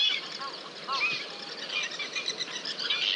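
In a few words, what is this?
wild dog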